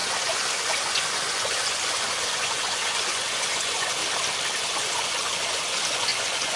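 A small mountain stream trickling and splashing over a rock slab into a shallow pool, faint and steady, stopping abruptly near the end.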